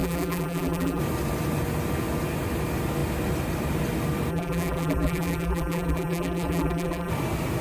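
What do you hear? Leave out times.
Heavy diesel road-construction machinery running steadily at a loud, even level, a low engine hum under a dense, continuous noise, with engine tones drifting slightly in pitch.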